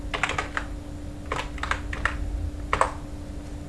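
Computer keyboard being typed on, keystrokes coming in short bursts of a few clicks with pauses between, over a faint steady hum.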